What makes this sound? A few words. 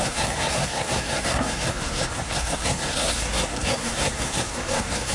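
knife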